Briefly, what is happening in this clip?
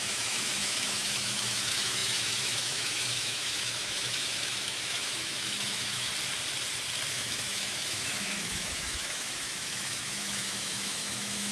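Steady hiss with a faint low hum from an N scale model train running on the layout's track.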